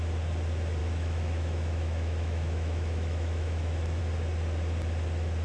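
Steady drone of a Robin DR500 light aircraft's piston engine and propeller in cruise, heard inside the cockpit: a constant low hum under an even rushing noise.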